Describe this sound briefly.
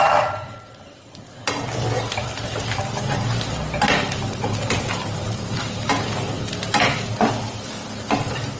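Prawns frying in oil in a non-stick pan, sizzling, while a steel spoon stirs and scrapes them, tapping against the pan in short clicks.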